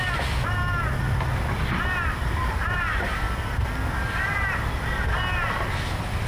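Crow cawing, a long run of short harsh calls about one or two a second.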